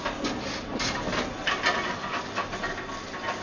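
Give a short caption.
Aluminium drink cans being fed one at a time into a Tomra reverse vending machine, giving a string of irregular light clinks and knocks as each can is pushed into the intake and taken in by the machine.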